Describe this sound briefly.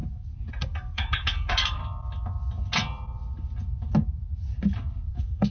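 Metal tools and brake parts clinking, knocking and scraping against each other.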